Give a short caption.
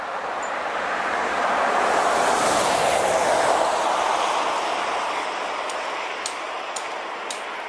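A vehicle passing by on a road.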